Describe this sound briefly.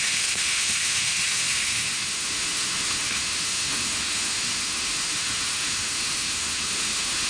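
Whole trout sizzling in hot oil in a steel pan over a wood campfire: a steady frying hiss with an occasional sharp pop.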